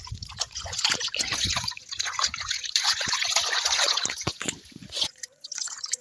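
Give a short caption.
Water splashing and dripping in a plastic basin as a kitten is washed by hand, with water running off the kitten when it is lifted out.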